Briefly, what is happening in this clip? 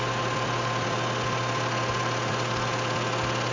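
Metal lathe running steadily at slow speed while a carbide tool takes a light power-fed cut across the brake shoe linings, arcing the shoes to fit the drum, with a shop vacuum running by the cut to pull away the lining dust. The sound is an even, unchanging mix of motor hum and vacuum noise.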